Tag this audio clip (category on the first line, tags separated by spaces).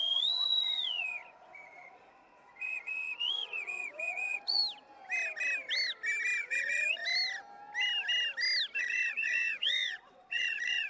Soundscapes > Urban
streets voices antifascist strike manifestation general brussels demonstration